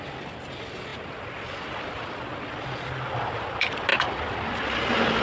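A wooden-handled tool scraping over wet cement mortar on a cast corbel panel, with a few sharp clicks about three and a half seconds in, over a steady background rush.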